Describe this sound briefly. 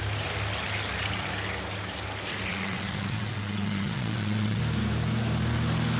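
Twin radial piston engines of Douglas Dakotas running at high power as the aircraft roll past one after another on their grass take-off runs, a deep steady propeller drone.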